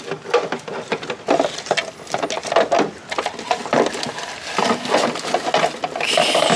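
Irregular clicks, knocks and rattles of plastic toy garbage cans and toy trash being handled and loaded into a toy garbage truck.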